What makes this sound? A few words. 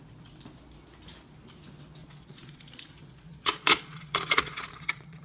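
footsteps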